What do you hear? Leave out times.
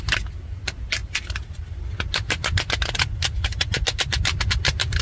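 Light plastic flaps of a 2022 Kia EV6's rear cabin pressure relief vent tapping against their frame as the loose vent insert is handled: scattered clicks.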